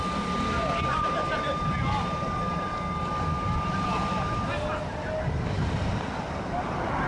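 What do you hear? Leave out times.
Players' voices calling out across a ball field over a steady low rumble.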